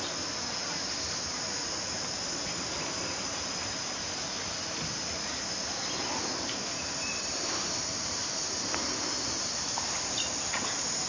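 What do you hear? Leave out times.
A steady, high-pitched chorus of insects droning without a break.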